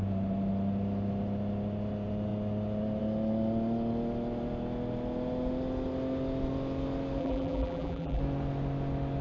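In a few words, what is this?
motorcycle exhaust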